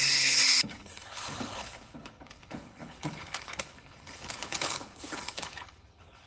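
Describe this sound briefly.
Small angle grinder with a thin cutting disc slicing through a carbon-fibre panel.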